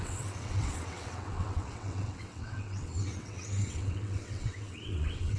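Birds chirping faintly, a few short calls, over a steady low hum.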